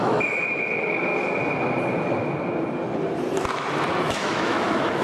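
Ice hockey rink sounds: a single steady high tone like a whistle, held for nearly three seconds over the hubbub of the hall, then a couple of sharp knocks of sticks or puck.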